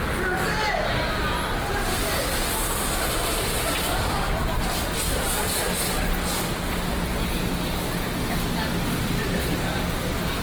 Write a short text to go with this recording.
Traffic Sound, Walking in the alley